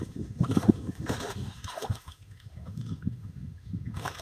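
Shallow water lapping and splashing at the shoreline, with two brief louder splashes, one about a second in and one near the end, as the carp on the stringer stirs at the surface.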